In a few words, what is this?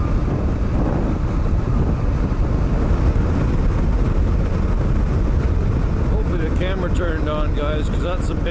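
motorcycle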